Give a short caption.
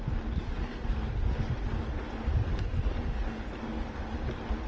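Wind rumbling on the microphone, with a faint steady hum underneath and a few light clicks.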